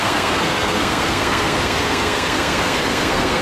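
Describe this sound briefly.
Recumbent trike wheels ploughing through shallow floodwater, a steady rushing splash of spray off the wheels.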